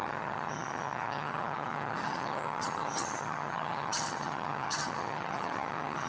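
Small birds chirping a few times, short high notes, over a steady even background hiss.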